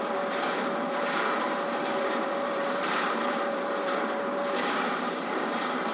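Steady industrial noise of a drop-forge shop, with a steady high tone that stops about four and a half seconds in, heard through a television's speaker.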